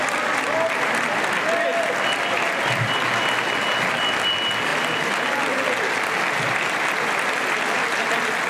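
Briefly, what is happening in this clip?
Audience applauding steadily throughout, with voices calling out over the clapping.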